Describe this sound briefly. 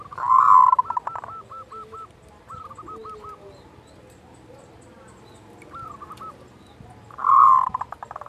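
Zebra dove (perkutut) giving its kerot call.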